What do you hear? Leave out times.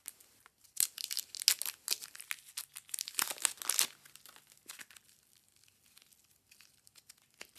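Glossy slime being peeled and pulled out of silicone molds and containers: sticky tearing and crackling. Scattered small clicks.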